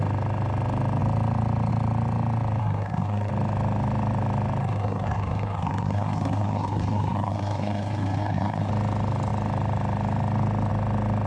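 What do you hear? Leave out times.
Suzuki DF2.5 single-cylinder four-stroke portable outboard running steadily, pushing a small boat; the motor is new and in its break-in period.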